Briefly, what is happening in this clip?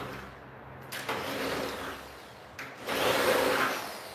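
Corded electric drill drilling into a plastic window frame profile.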